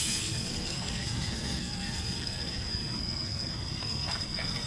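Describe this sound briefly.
Night insects keeping up a steady high drone over a low background hiss.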